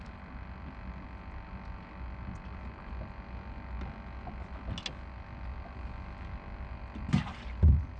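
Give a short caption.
Gear being handled on a small fishing boat's deck: a few light knocks.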